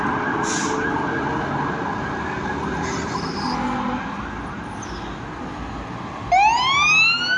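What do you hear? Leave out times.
Fire truck sirens.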